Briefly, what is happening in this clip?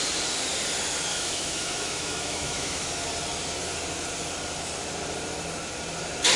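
Steady low hum of machinery in a factory hall.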